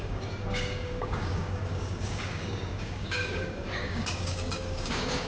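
Restaurant dining-room ambience: scattered clinks of plates and cutlery over a steady low hum.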